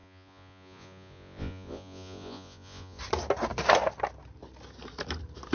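Knocking, scraping and rustling as things are handled and pulled out of a car's interior: one sharp knock a little under one and a half seconds in, a cluster of scrapes and rustles around the middle, and another knock near the end.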